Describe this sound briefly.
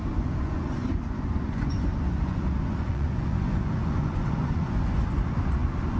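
Cabin noise of a Ford Transit van driving at highway speed: a steady engine drone under constant tyre and road noise.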